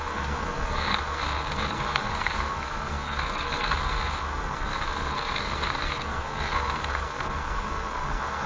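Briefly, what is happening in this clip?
Steady road noise of a car cruising at highway speed, heard from inside the cabin: engine and tyre rumble.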